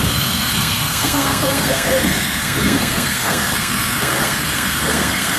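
Handheld hair dryer blowing steadily, an even hiss of rushing air that cuts off suddenly right at the end.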